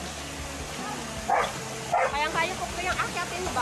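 A dog barking twice, about one and a half seconds in and again half a second later, followed by short pitched vocal sounds.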